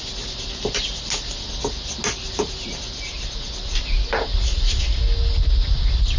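Wooden rolling pin rolling out pastry dough on a floured countertop: faint rubbing with a few light clicks and knocks, the sharpest about one and a half seconds in.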